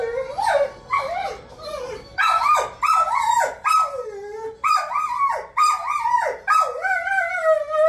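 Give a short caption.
German Shorthaired Pointer whining and yipping over and over: a long run of high cries that rise and fall in pitch, each starting sharply, beginning a moment in.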